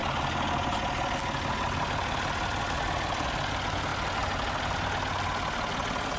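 LPG-fuelled Linde forklift engine running steadily at low revs as the truck drives slowly.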